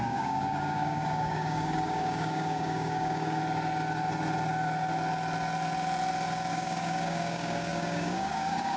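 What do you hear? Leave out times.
Pontiac Trans Am's LS1 V8 held at high revs in a burnout.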